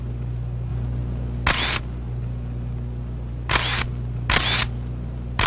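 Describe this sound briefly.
Camera shutter clicks, six short snaps at uneven gaps, over a steady low hum.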